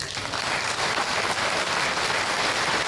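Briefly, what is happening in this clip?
Large crowd applauding: the clapping breaks out suddenly and goes on steadily, a dense patter of many hands.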